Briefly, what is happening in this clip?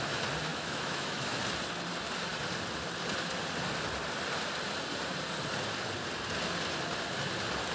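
Several cars circling on the vertical wooden wall of a well-of-death motordrome, their engines and tyres making a loud, steady rush of noise.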